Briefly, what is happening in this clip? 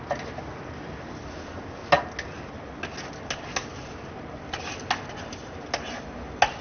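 Uncooked rice being poured and scraped by hand from a plastic bowl into an electric rice cooker's pot of stock, with scattered sharp clicks and taps of the bowl and grains against the pot.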